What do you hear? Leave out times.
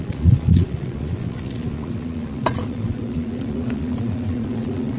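Dishes and utensils clinking a few times.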